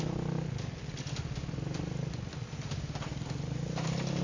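A Vespa scooter's engine running steadily on the move, a low even hum with a few sharp clicks.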